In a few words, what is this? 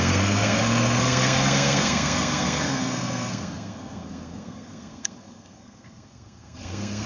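pickup truck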